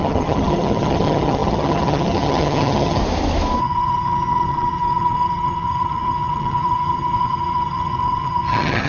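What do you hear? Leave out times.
MH-60S Sea Hawk helicopter running, with the rotor downwash buffeting the microphone in a heavy, rumbling din.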